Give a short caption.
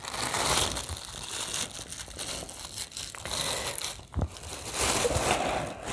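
Thin plastic bags crinkling and rustling as they are untied and handled by hand.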